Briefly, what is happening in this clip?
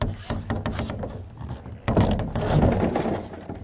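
Plastic wheelie bins being handled: rubbish tipped and tumbling from one bin into another, with irregular knocks and thumps of the bin bodies and lids.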